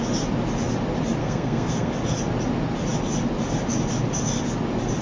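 Whiteboard marker writing on a whiteboard: a run of faint, short, high squeaks and scratches, one for each pen stroke, over low room hiss.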